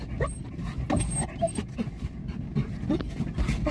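A dog whining and yelping in short, high, excited cries, about five of them, over the low rumble of a slow-moving car.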